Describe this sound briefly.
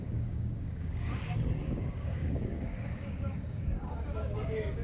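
Low steady engine rumble of a patrol boat under way, with wind buffeting the microphone and faint voices.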